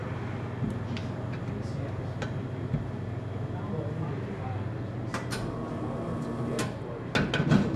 Audio of a barista making a cappuccino from start to finish. Recorded via boom mic in a small coffee shop in Charlotte NC.